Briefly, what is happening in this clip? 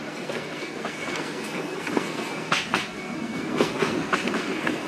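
Blackpool Transport 606, an English Electric tram, running along track: a continuous rumble of steel wheels on rail with scattered clicks over the rail joints.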